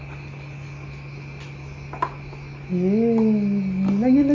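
Light taps and clicks of foam fridge magnets and a plastic storage box, sharpest near the end, over a steady low hum. From about two and a half seconds in, a voice hums a drawn-out sound with no words.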